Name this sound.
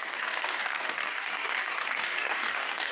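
applause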